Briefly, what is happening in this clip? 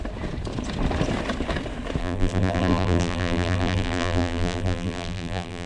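Mountain bike ridden over a rocky, leaf-covered trail: tyres crunching over leaves and rock, with the bike rattling and knocking over the bumps.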